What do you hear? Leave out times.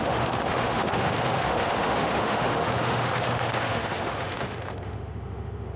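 Steady rushing road noise of a vehicle driving on a wet, slushy road: tyre hiss and wind with scattered crackles.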